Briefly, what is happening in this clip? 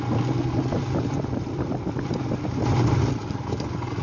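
Royal Enfield Himalayan's 411 cc single-cylinder engine running at a steady, moderate speed, its note swelling and easing a little with the throttle, with tyre noise from a dirt track.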